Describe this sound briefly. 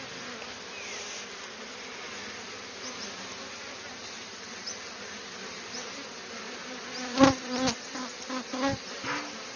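A honeybee swarm buzzing steadily as a continuous hum.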